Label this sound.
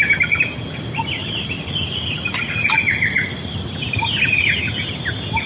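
bird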